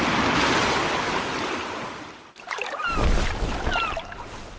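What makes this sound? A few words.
water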